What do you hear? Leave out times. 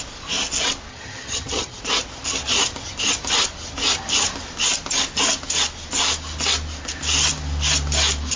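Dark brown pastel pencil scratching across textured pastel paper in a run of short, rapid strokes.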